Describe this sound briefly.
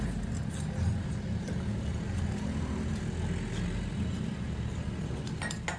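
Light metal-on-metal clinks and taps from hand work on a hydraulic jack's steel cylinder and base, over a steady low background hum.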